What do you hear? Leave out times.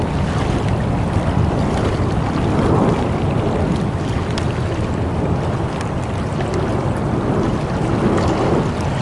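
Wind rushing over the microphone above a steady low rumble of distant jet airliners' engines.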